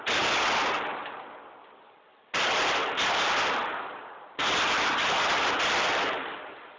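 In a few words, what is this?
pistol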